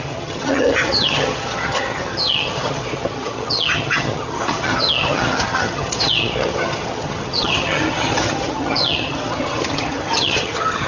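A bird calling over and over, a short falling high note about once every three-quarters of a second, with a few sharp clicks or snaps in between.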